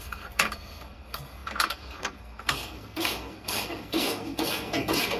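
Ratchet wrench clicking as a seat-mount bolt is tightened: a few scattered clicks, then quicker, regular strokes of about three a second from about halfway in.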